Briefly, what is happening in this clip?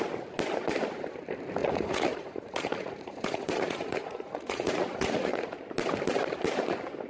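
Fireworks: rockets and firecrackers banging and crackling in rapid, overlapping bursts, many going off at once.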